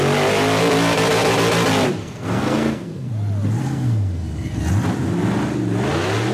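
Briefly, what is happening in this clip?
Supercharged 6.0-litre V8 of a rock-bouncer buggy revving hard again and again under load on a steep climb, its pitch swinging up and down with each burst of throttle.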